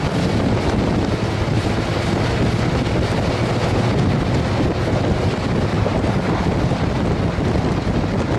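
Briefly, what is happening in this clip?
Steady wind rushing over the microphone, with the road noise and low drone of a car moving at speed.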